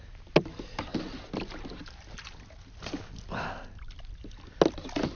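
A dip net working live pilchards in a bait cooler on a plastic kayak: water sloshing, with a few sharp knocks of the net and gear against the plastic, the loudest about half a second in and again near the end.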